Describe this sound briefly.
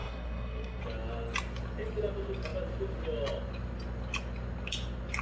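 A person chewing pan-fried dumplings with the mouth close to the microphone.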